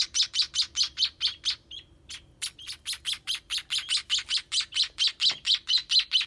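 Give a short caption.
Nestling baby sparrows begging.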